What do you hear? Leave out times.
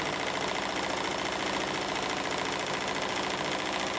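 Stuart Models triple-expansion three-cylinder model steam engine running on live steam, with a fast, steady mechanical clatter.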